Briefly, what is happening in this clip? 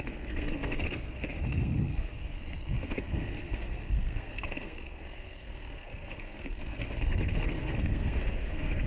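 Bicycle being ridden over uneven ground: a steady rumble of tyres with rattling and clicking from the bike.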